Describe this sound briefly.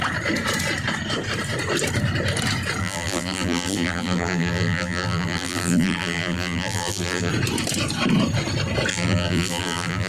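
Steady wind and water noise aboard a small fishing boat, swelling irregularly, with scattered light clicks from hands working fishing line and hooks.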